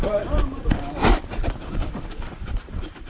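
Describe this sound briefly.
Glock 17 9mm pistol firing strings of shots at an irregular pace, with steel targets ringing on hits.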